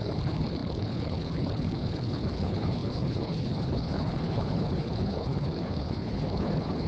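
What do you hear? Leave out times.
Motorcycle cruising at steady highway speed: constant wind rush over the microphone with the engine's low drone underneath, unchanging throughout.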